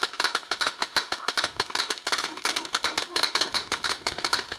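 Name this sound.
paintball gun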